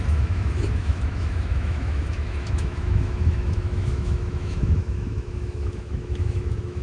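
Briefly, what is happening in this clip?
A fluctuating low rumble with faint, indistinct murmuring voices.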